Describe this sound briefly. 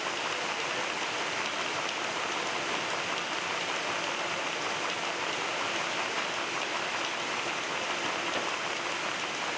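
Steady machine noise of paper-folding and delivery machines running.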